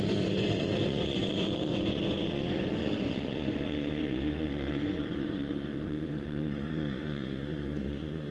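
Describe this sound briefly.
Racing powerboat engine running flat out as the boat passes.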